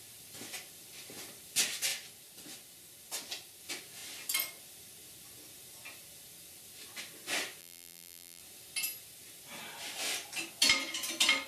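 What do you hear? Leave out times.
Scattered metallic clicks and clinks of a hole saw, its pilot drill bit and hand tools being handled at a drill press while the bit is refitted; the drill press itself is not running.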